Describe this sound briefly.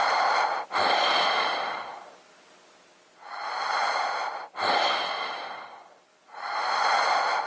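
Slow, deep breathing.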